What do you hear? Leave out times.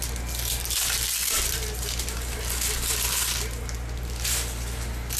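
Foil trading-card pack wrappers being torn open and crinkled in a few short rustling bursts.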